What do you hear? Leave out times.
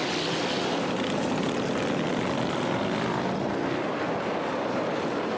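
A large group of motorcycles running together: a loud, steady engine drone.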